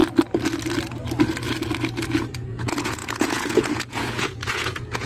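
Plastic-wrapped biscuit packs crinkling and rustling in irregular crackles as they are handled and stacked on a shelf.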